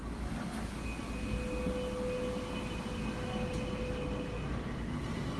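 Tokyo Metro subway train running, heard inside the car: a steady low rumble, with thin steady whining tones coming in about half a second in.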